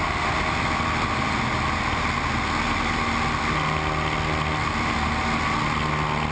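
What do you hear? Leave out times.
Great Lakes 2T-1A-2 biplane in flight: engine and propeller drone with wind rush over the open cockpit. The engine note shifts a few times as the plane manoeuvres.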